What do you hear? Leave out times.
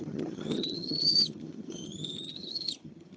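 Bald eagles calling at the nest.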